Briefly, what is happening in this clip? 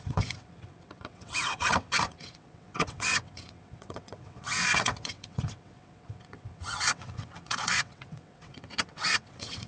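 DeWalt 20V cordless drill/driver driving screws through the pedestal base into 2x4s, running in a string of short bursts with gaps between.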